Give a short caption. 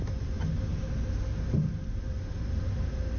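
Wind buffeting the microphone of a kayak-mounted action camera: a steady low rumble.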